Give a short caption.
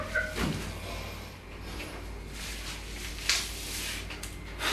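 Cleaning sounds.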